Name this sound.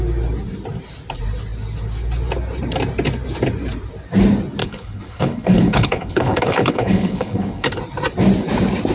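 screwdriver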